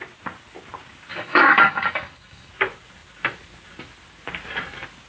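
Scattered knocks and clinks of metal cooking pots and lids on a kitchen stove, the loudest clatter about one and a half seconds in, with a softer rattle near the end.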